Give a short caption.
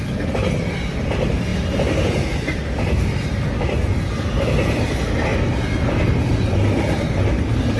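Horn of a CN GE ES44 locomotive sounding with the heavy rumble of the lead diesels.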